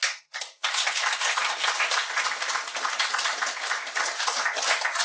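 Audience applauding: a few scattered claps, then steady applause for about five seconds that stops just before the end.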